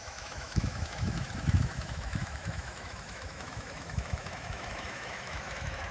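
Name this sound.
model locomotive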